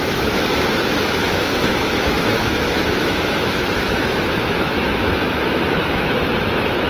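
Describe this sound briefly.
Shallow river rushing over rocks in riffles: a steady rush and splash of flowing water.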